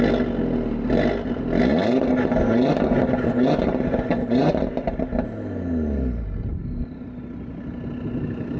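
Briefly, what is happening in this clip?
Audi RS3 sedan's turbocharged 2.5-litre five-cylinder revved again and again while stationary.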